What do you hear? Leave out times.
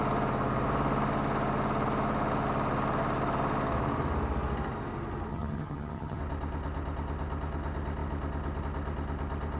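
T-25 Vladimirets tractor's two-cylinder air-cooled D-21 diesel idling.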